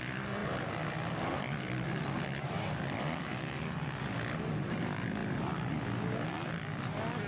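Several motocross bike engines running together on a race track, each revving up and down so that their pitches rise, fall and cross over one another.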